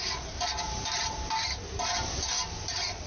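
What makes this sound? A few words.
spatula on griddle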